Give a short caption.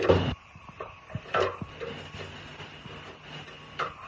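Steel pipe wrench clicking, knocking and scraping on a rusted pipe fitting in an old air compressor's cylinder head as it is turned and re-gripped. The knocks are irregular.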